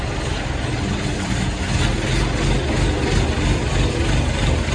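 Mobile crane's diesel engine running steadily while the crane lowers a heavy load, getting a little louder about two seconds in.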